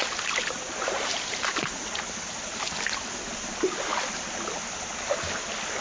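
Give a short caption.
Footsteps wading through a shallow jungle river.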